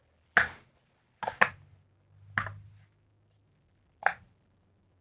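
Plastic sport-stacking cups (Speed Stacks) clacking as they are stacked and set down: about five short, sharp clacks, two of them in quick succession about one and a half seconds in.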